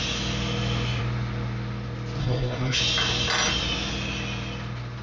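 Water spooned onto the hot sand mould and freshly poured silver sizzling in two hissing bursts, one at the start and one about two and a half seconds in, with a few metal clinks of the spoon during the second. A steady electric hum runs underneath.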